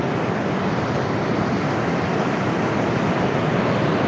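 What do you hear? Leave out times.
Sea surf washing onto a sandy beach: a steady, unbroken rush of breaking waves.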